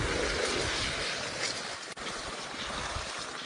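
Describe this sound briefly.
Wind buffeting a phone's microphone.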